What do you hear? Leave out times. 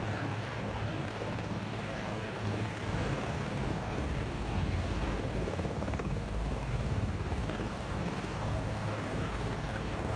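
Sikorsky VH-3D Sea King helicopter hovering low on its landing approach: a loud, steady rotor and engine noise with a high steady whine over it.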